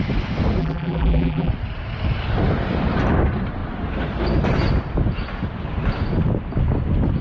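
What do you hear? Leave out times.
Wind buffeting the microphone of a moving camera, over the steady noise of city street traffic with cars and buses passing.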